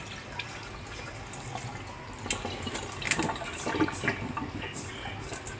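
Water dripping and trickling from a mesh strainer into a stainless steel sink while a hand squeezes rinsed canned tuna to drain it, with small wet squishes and clicks that come thickest in the middle.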